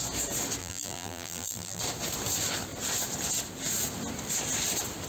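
Thin disposable nitrile gloves being pulled onto the hands: irregular rustling and crackling as the rubber stretches and rubs.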